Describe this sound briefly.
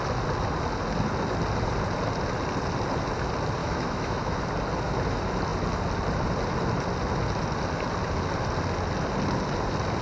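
Small man-made waterfall: water spilling off a stone wall and splashing steadily into a pool.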